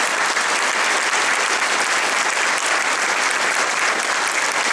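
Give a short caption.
An audience clapping steadily.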